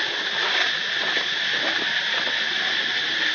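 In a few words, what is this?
insects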